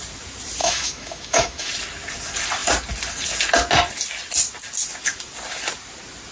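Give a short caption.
Slime being worked by hand.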